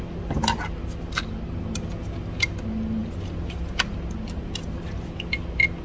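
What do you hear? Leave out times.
Scattered light clicks and taps of a metal pick working at a plastic quick-connect retaining clip on a purge valve hose, over a steady low hum.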